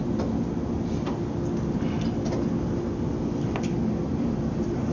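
Steady low room hum, with a few faint clicks.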